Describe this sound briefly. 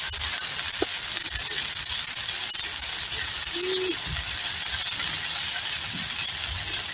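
Steak and potatoes sizzling in a frying pan on a grill over a wood campfire: a steady high hiss with occasional faint clicks and crackles.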